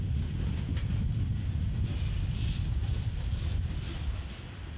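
Freight train cars rolling past at close range, their steel wheels rumbling and clacking on the rails, with a brief higher hiss about halfway through.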